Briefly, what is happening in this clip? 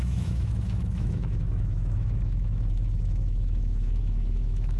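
Classic American V8 cars rolling out, with a deep engine rumble throughout.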